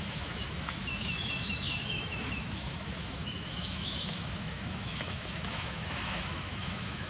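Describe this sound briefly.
Steady high chirring of an insect chorus over a low rumble, with a few faint short chirping trills now and then.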